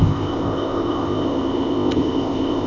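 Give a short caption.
A steady mechanical hum holding one pitch over a haze of background noise.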